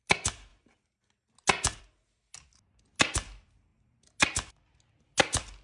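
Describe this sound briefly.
Power stapler firing staples one at a time through rug fabric into a wooden footstool frame.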